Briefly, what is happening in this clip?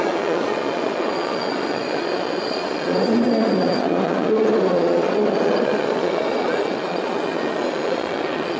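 Steady electric whine of RC model hydraulic excavators working, thin high tones over a dense murmur, with crowd chatter beneath.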